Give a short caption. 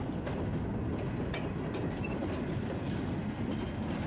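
Covered hopper cars of a freight train rolling past at close range: a steady rumble of steel wheels on the rails, with clicks as the wheels pass over rail joints.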